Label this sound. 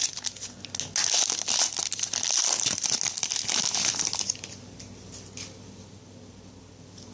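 card pack wrapper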